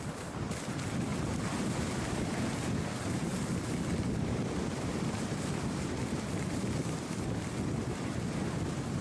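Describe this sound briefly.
Wind buffeting the microphone of a camera moving fast downhill on skis, mixed with the continuous hiss and scrape of skis on packed snow, loud and steady with a couple of brief dips.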